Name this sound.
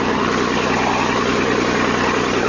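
boat engine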